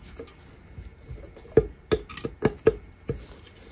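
A quick run of small, sharp clicks and taps, seven or eight in about a second and a half, starting about two seconds in. They come from fingers, screws and tool meeting the metal FEP frame of a resin-printer vat while its screws are snugged finger-tight.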